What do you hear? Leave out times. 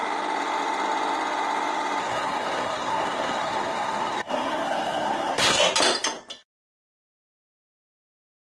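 Hydraulic press running steadily with a constant hum as it loads a Milwaukee ratchet wrench through a socket.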